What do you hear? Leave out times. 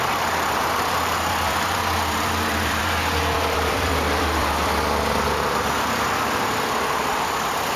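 A 2007 Chevrolet Impala's 3.5-litre V6 idling steadily, heard up close under the open hood.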